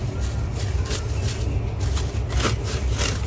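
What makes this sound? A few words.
plastic wrap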